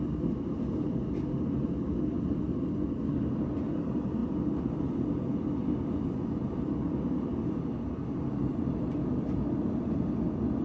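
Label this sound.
gas forge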